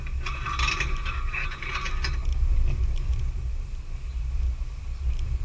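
4x4 vehicle crawling over a rough off-road trail: a steady low engine and drivetrain rumble, with a burst of creaks and rattles about half a second in, then scattered clicks.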